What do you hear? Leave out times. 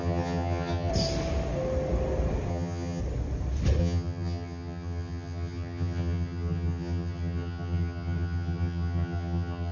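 Inside a Toronto subway car (TTC Line 2 T1 train): the low running rumble eases as the train stands at a station.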